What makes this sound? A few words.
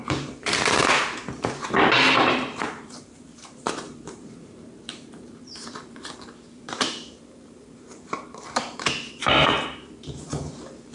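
playing cards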